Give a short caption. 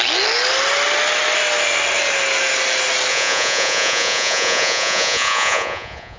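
Handheld cut-off tool with a thin abrasive wheel spinning up and cutting into a steel truck frame rail for a C-notch.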